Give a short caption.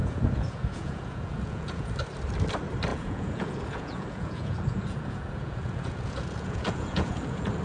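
A train of Romney, Hythe & Dymchurch Railway 15-inch-gauge coaches rolling past: a steady low rumble with scattered clicks and clanks of the wheels on the rails.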